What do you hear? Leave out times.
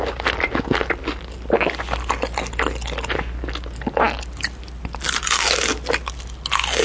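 Crunching bites and chewing of crispy, sauce-glazed fried chicken (KFC smokey barbecue chicken), the coated crust crackling in many quick crunches.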